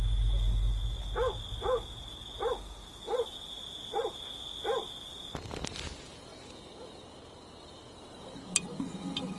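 Night ambience: a steady high insect trill with about seven short animal calls, one every two-thirds of a second or so, over a low rumble that fades away. About five and a half seconds in it changes to a quiet room with a faint low hum and scattered small clicks and clinks.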